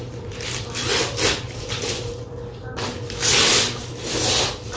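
Wrapping paper rustling and tearing in several short swishes as a present is unwrapped.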